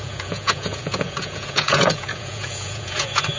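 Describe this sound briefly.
Scattered clicks, taps and scrapes as the glued back cover of a Vivo V21 phone is peeled off its frame and the phone is handled. A steady low hum runs underneath.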